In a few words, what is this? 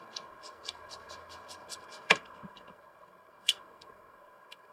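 utility knife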